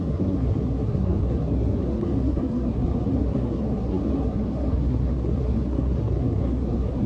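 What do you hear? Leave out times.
Grumman AA-5B Tiger's four-cylinder Lycoming O-360 engine and propeller running at low power, a steady drone heard inside the cockpit, as the plane rolls out slowly on the runway after landing.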